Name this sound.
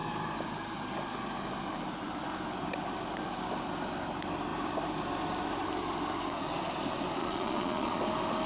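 tractor engine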